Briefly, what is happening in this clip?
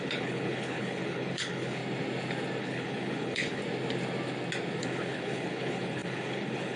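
A metal spoon clinking against a glass baking dish and a ceramic plate while cutting and scooping out cake: a handful of sharp, separate clinks over a steady low background hum.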